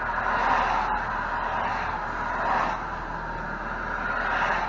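Steady rush of highway traffic passing close by, swelling three times as vehicles go past.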